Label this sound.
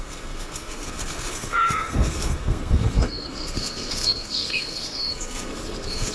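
crow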